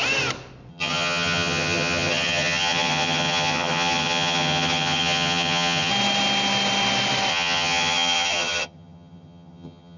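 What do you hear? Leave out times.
Bandsaw running with a steady hum while a 45-degree notch is cut into a small lacewood whistle blank.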